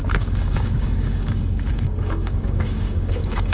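Steady low rumble of open-air outdoor ambience, with a few sharp clicks from plastic CD jewel cases being handled.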